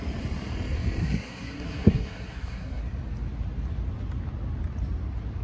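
Steady low rumble of outdoor street noise, with one sharp thump about two seconds in.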